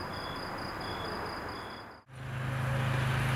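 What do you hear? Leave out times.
Night ambience of crickets.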